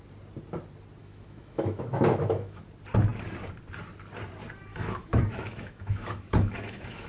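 Bread dough being kneaded by hand on a silicone mat: from about one and a half seconds in, dull thuds as the dough is pushed and slapped down, with sticky squishing and rubbing between them.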